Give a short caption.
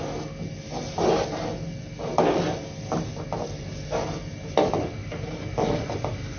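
A slotted metal spoon stirring and scraping in a metal kadai of boiling water as wheat rava is poured in and mixed, giving irregular soft swishes and scrapes.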